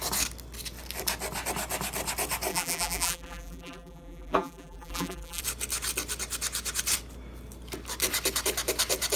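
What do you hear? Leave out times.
A small piece of sandpaper scrubbed rapidly back and forth along the steel slide of a Taurus 709 Slim pistol, stripping its black finish down to bare metal.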